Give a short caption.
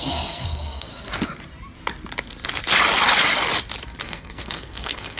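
Plastic and paper wrapping of a sterile stitch-removal kit crinkling as it is handled and opened.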